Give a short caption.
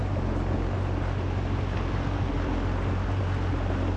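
Kawasaki SX-R 1500 stand-up jet ski's four-cylinder four-stroke engine running steadily while cruising, with water rushing along the hull and wind buffeting the microphone.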